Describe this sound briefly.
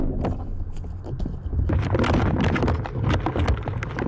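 Mink struggling inside a gassing box: irregular bouts of scrabbling, scratching and knocking against the box walls, with a few faint squeaks, over a steady low rumble.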